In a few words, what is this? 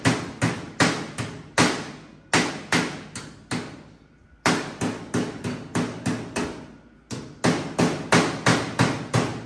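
hammer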